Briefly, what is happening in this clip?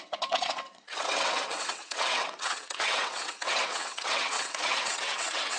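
Pull-cord manual food chopper being yanked again and again, its blades spinning and rattling the chopped vegetable around the clear plastic bowl in quick repeated strokes.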